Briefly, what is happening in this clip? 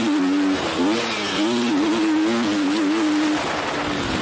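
Motocross dirt bike engine heard from an onboard camera, revving up and dropping back again and again as the rider works the throttle and shifts along a dirt track.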